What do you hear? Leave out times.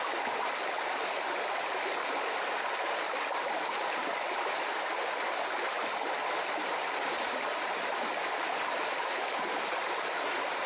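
Shallow creek water running steadily over a stony bed.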